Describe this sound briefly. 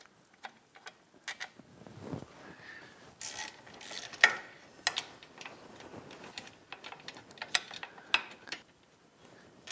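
Hand socket ratchet clicking in short runs as it backs off the 14 mm bolts holding the lower unit to a Yamaha 90 outboard's midsection.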